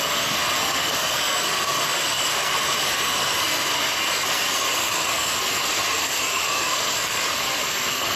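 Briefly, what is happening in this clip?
Jet turbine engine mounted on a fire truck running at a steady loud rush with a high turbine whine.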